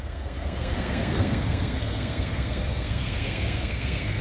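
An N700-series Shinkansen train passes through at high speed on the through track without stopping. It makes a loud, steady rush of air and wheel noise over a deep rumble, which rises sharply just as the nose arrives.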